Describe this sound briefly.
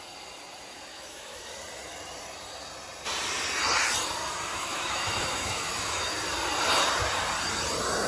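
Carpet extraction stair tool.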